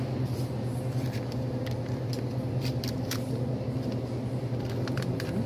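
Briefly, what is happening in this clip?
Steady low hum of supermarket background noise.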